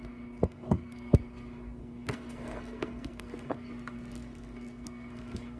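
Handling noise of slime being kneaded in a plastic tray close to the microphone: three sharp knocks about half a second in, then scattered lighter taps and clicks, over a steady low hum.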